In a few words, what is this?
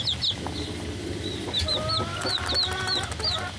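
chick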